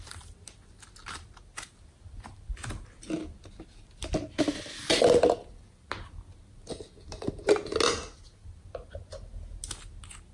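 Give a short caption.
Plastic packaging being handled: scattered crinkles and rustles of a clear plastic bag of clay.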